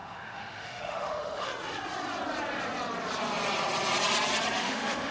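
Jetcat P-220RXi model turbine of a large-scale RC Fiat G91 jet flying past, its jet noise growing louder to a peak about three and a half seconds in and then starting to fade.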